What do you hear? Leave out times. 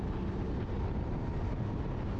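Sodikart rental kart's four-stroke engine running at racing speed, heard onboard under heavy wind noise on the microphone; the engine note rises and falls gently with the corners.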